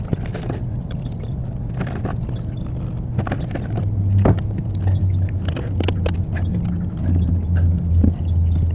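Clicks, taps and knocks of gloved hands handling the plastic waste gate valve and pipe fittings of an RV black water tank, with sharp knocks about four seconds in and again near the end. A steady low hum runs underneath and grows louder about halfway through.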